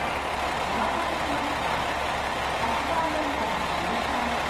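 Railway station platform ambience: a steady low hum and rumble, with faint distant voices now and then.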